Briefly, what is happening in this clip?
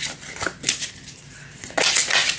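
A deck of oracle cards shuffled by hand, cards slapping and sliding against each other in quick runs of clicks. It comes in three bursts with short pauses between.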